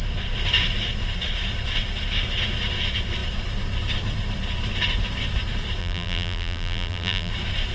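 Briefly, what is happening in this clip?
A 1969 Fairmont railcar running along the rails, heard from inside its cab. Its low, steady drone is mixed with irregular clatter and rattling from the wheels and the cab.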